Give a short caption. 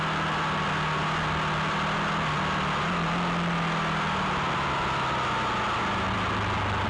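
Sport motorcycle engine running at road speed, heard from the bike itself.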